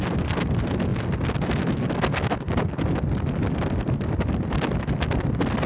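Wind buffeting the microphone of a camera on a moving Yamaha motorcycle at about 50–60 km/h, gusting unevenly over the low rumble of the engine.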